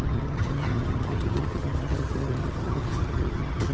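Road traffic on a city street: cars and buses passing, a steady low rumble.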